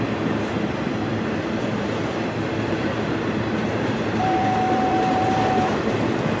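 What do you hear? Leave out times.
Freight train of autorack cars passing close by: a steady rumble of steel wheels on rail with the clickety-clack of wheels over rail joints.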